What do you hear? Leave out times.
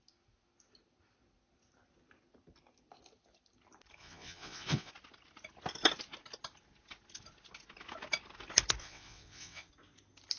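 Kitchen tap running into a stainless steel sink while wild garlic leaves are rinsed in a salad spinner basket. Before it come a few sharp clicks and knocks.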